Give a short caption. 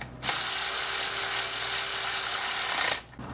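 A power ratchet runs in four bursts, driving bolts down into a transmission mounting plate.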